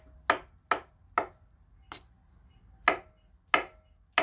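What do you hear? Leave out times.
Chef's knife chopping hard-boiled eggs on a wooden cutting board.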